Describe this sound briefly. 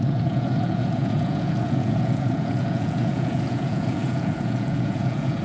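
Steady mechanical hum over a noisy rush, unchanged throughout.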